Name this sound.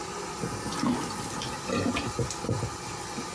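water tap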